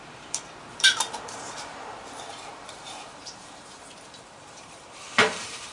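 Spoon knocking and scraping against a jam jar while jam is scooped and eaten, with a sharp knock about a second in and another near the end.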